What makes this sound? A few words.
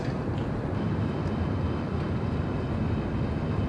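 city ambience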